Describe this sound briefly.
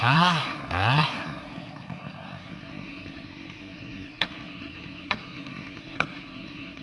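Chainsaw cutting at full throttle into the base of a large pine.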